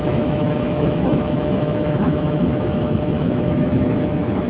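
Steady background noise of an underground subway platform: an even rumble and hiss with a faint steady hum.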